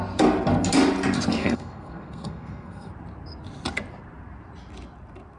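Steel jerry can clanking and scraping as it is set in place, its body ringing, for about two seconds. Then a faint steady hiss of gasoline draining from the motorcycle's fuel line into the can, with a single click about three and a half seconds in.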